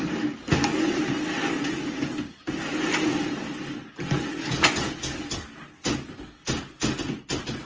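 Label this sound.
drumming on bowls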